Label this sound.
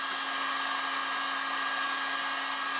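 heat gun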